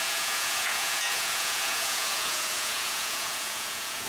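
Brandy sizzling in a hot skillet of steak Diane as the pan is readied for flambé: a loud, steady hiss that eases slightly near the end.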